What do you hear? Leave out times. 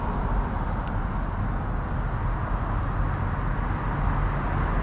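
Cars passing on a town street: tyre and engine noise swelling and fading as several vehicles go by.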